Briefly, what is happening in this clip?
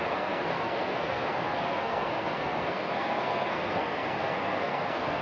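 Rain falling steadily, an even hiss.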